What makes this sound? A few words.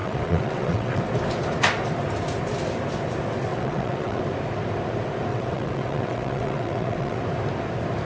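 background hum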